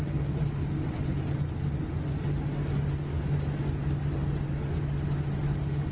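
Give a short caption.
Boeing 787-9 cabin noise while taxiing: a steady low hum from the Rolls-Royce Trent 1000 engines at idle over an even rumble.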